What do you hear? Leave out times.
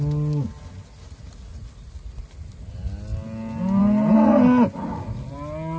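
Cattle mooing repeatedly.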